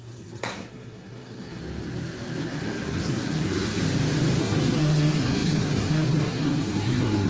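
A motor vehicle's engine running, growing louder over the first few seconds and then holding steady; a sharp click about a second in.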